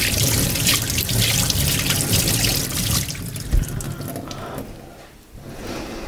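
Water running from a kitchen tap as buttery fingers are rinsed, the flow stopping a little past halfway.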